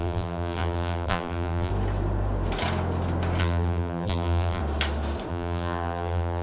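Sheets of transfer paper being flexed and the backing peeled away from the printed sheet, giving scattered crinkles and sharp paper snaps over a steady low hum.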